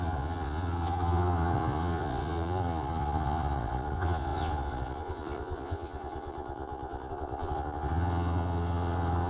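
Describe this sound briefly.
Motorcycle engine running as the bike rides along a dirt trail. Its sound drops and picks up again several times.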